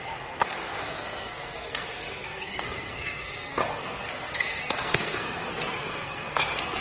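Badminton rackets striking a shuttlecock in a rally: about seven sharp hits, spaced one to two seconds apart, over a steady background hubbub.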